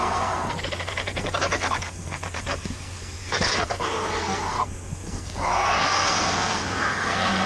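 Griffon vultures squabbling at a carcass: a rapid rattling chatter, a sharp loud call about halfway through, then a long harsh hiss near the end.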